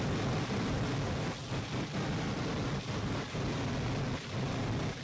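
A close-range barrage of fireworks detonations so dense it merges into one continuous loud roar, broken by a few brief lulls.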